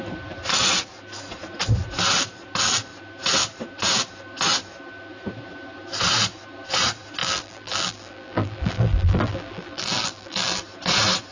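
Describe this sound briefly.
MIG welder arc crackling in short pulses as it stitch-welds thin car-body sheet steel along the new rear inner wheel-arch seam.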